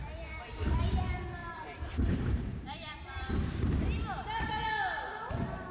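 Three heavy, deep thuds about a second and a half apart: a gymnast bouncing on a trampoline and landing on thick gymnastics mats, with girls' voices calling out over them.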